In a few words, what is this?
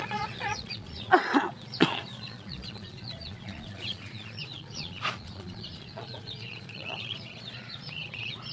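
duckling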